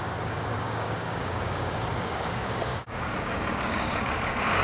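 Steady street traffic noise, then after a cut a delivery truck's engine running, with a brief high squeal and the engine growing louder near the end.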